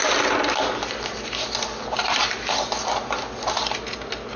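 Cardstock being scored and handled on a plastic scoring board: a few sharp taps of the bone folder at the start, then light rustling and small clicks as the paper is lifted and folded.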